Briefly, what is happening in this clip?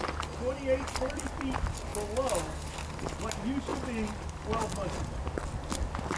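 Footsteps crunching irregularly on loose gravel and cobbles, with faint, distant voices of a group talking.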